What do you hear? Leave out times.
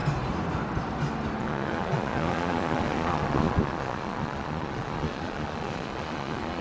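Steady road and engine noise of a moving car, heard from inside its cabin while driving in light city traffic.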